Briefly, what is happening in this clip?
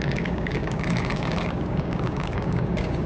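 Sponge cake layers being handled on a metal wire cooling rack in a baking tray: light clicks and knocks of the rack and tray.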